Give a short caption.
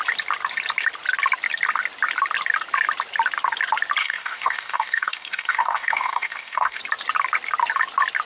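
Water babbling in a small stream or trickle: a dense, irregular patter of little splashes and drips at a steady level.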